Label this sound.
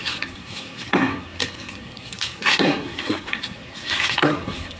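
hammer and chisel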